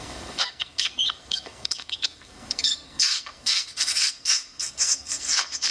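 Small birds chirping: quick runs of short, high calls, some gliding up and down in pitch, starting about half a second in.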